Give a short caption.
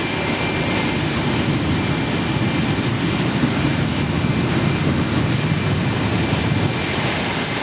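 F/A-18 Hornet jet engines running on an aircraft carrier's flight deck: a steady high whine over a broad rush.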